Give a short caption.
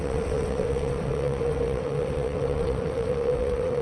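Steady wind rush and low rumble on a bicycle-mounted action camera's microphone while riding on asphalt.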